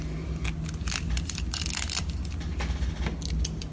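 Plastic action figure being handled and set down on a wooden table: a series of small sharp clicks, with a brief patch of rubbing noise about halfway through.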